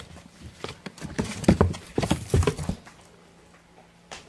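Irregular hollow knocks and thumps on cardboard, a quick cluster from about a second in that stops near three seconds: cats scrambling about inside a cardboard box.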